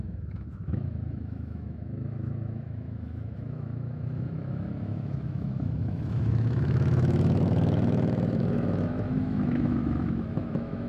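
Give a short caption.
Motorcycle engine running while riding, its pitch rising as it accelerates.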